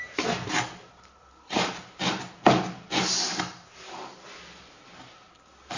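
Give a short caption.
Cleaver slicing pickled Napa cabbage (suancai) into fine shreds on a wooden cutting board.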